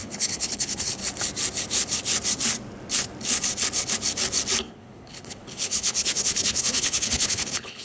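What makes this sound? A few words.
toothbrush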